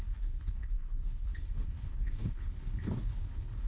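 Cabin noise of a Tesla Model Y electric car rolling slowly on a wet road: a steady low tyre and road rumble, with faint regular ticks about every three quarters of a second.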